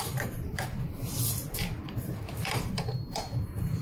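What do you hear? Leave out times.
Printhead cable connectors and flat ribbon cables being handled and plugged in by hand: irregular small plastic clicks and rustles, scattered throughout, over a steady low hum.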